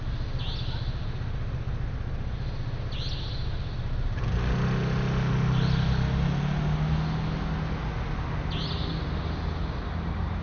Wufu 4th Rd., Yancheng Dist., Kaohsiung City - Bird and Traffic sound
Night street, Bird sound, Traffic sound
Yancheng District, Kaohsiung City, Taiwan, 25 April, 00:19